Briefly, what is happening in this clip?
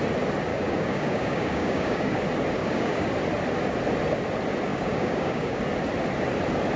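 Steady, loud rush of flowing river water.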